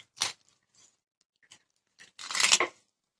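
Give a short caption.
Small baspata fish being scaled and cut against an upright boti blade: a series of short, irregular scraping strokes as each fish is drawn across the edge.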